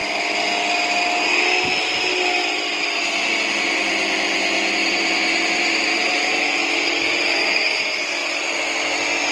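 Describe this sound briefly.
Gaocheng GC-WL355G 355 mm abrasive cut-off saw running steadily with a high whine, its disc grinding through steel bar.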